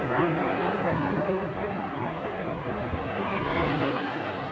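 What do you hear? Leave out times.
Ocean surf: a small wave breaking and washing up a sandy beach.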